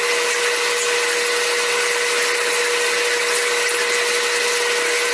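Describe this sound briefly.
A machine running steadily: an even whir with a constant whining tone in it.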